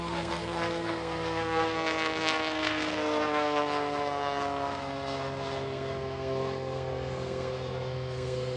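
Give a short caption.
Pitts S-1S aerobatic biplane's engine and propeller droning steadily as it flies past close overhead.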